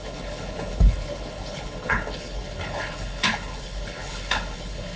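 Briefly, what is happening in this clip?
Wooden spoon stirring tomatoes and onions frying in a pot, with a steady low sizzle.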